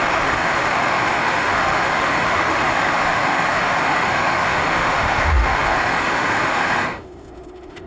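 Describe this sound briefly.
Vertical milling machine running with its tool cutting into a metal block: a steady mechanical whirr with a hiss of cutting.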